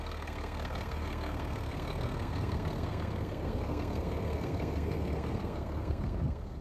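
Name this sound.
diesel engine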